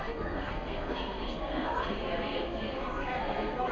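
Background chatter of a crowd of visitors, adults and children talking over one another, with no single clear speaker.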